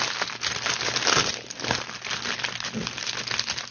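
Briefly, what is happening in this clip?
Small clear plastic bags of diamond-painting drills crinkling and rustling on and off as they are handled and pushed back into their packaging.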